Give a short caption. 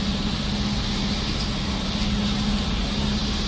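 Ford Figo car driving through a flooded street in heavy rain: a steady engine hum under an even hiss of rain and water.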